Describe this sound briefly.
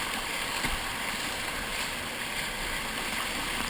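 Rushing whitewater of a river rapid heard from inside a kayak, a steady roar of moving water with a few brief splashes from paddle strokes.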